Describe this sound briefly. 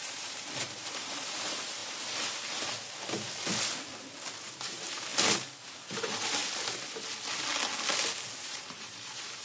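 Plastic sheeting crinkling and crackling as it is pressed, pulled and rubbed.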